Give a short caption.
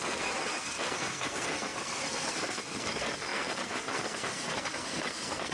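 Aircraft turbine engines on a carrier flight deck.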